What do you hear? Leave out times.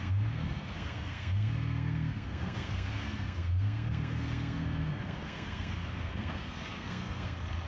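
Motorboat engine running, its pitch stepping up and down with the throttle and with several brief rising revs, over steady wind and water noise.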